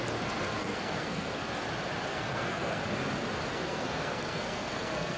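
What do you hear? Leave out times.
Steady background hubbub of a crowded exhibition hall: many distant voices blending into constant chatter, with no single sound standing out.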